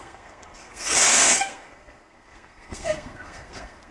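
A short, loud hiss of compressed air let out of a city bus's air system, swelling and dying away within under a second, about a second in. A few faint knocks follow near the end.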